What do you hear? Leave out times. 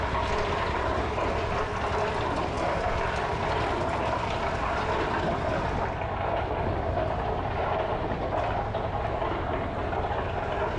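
Hand-cranked, water-cooled stationary engine running steadily, with a dense, continuous clatter from it and the machinery it drives.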